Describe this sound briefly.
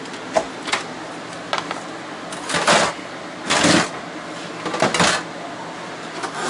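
Doors and latches being opened and shut inside a motorhome.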